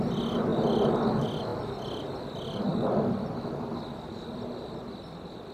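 Crickets chirping in the night, a high chirp about twice a second that stops about two and a half seconds in, over a steady high insect trill. A louder low rushing noise swells twice, about a half and two and a half seconds in.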